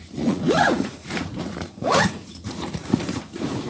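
A bag zipper being pulled: two quick rising zips about a second and a half apart, with handling rustle between them.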